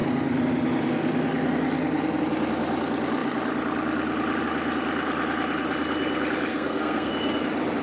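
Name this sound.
diesel locomotive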